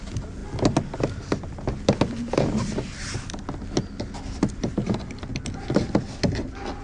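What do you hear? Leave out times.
Plastic interior trim of a car's rear door being pried and handled: a run of irregular clicks, taps and knocks.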